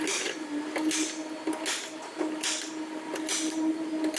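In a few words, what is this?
slide hammer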